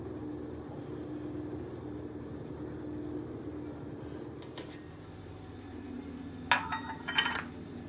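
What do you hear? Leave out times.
Stainless steel bowls clinking against each other and a steel rack as one is lifted off a stack.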